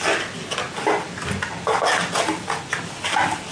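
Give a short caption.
Paper wrapping being handled and unfolded, a run of short, irregular rustles and crinkles.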